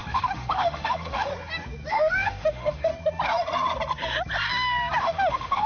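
Poultry calling: several birds' gobble-like calls overlap, swooping up and down, busiest through the middle.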